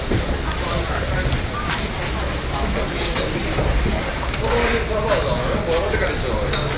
汐止區, New Taipei City - Traditional markets
Xizhi District, New Taipei City, Taiwan